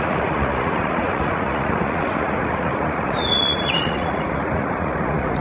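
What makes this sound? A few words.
bird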